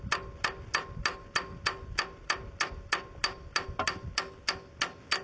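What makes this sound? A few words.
hammer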